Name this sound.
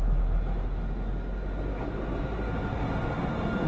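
tram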